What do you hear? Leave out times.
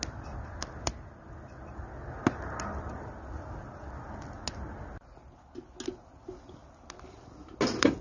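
Wood fire crackling, with scattered sharp pops over a low steady hiss.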